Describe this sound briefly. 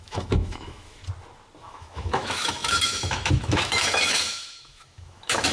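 Metal hand tools and parts clinking and rattling, with handling knocks, as hands work on a jet ski engine's motor mount bolts.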